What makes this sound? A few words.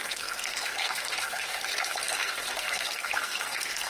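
creek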